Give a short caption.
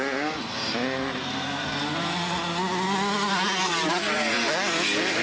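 Several motocross bikes racing past one after another, their engines revving up and down again and again as they take the track's turns and jumps.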